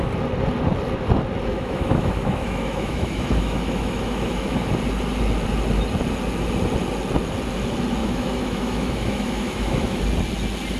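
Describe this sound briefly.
Road bike ridden at race speed.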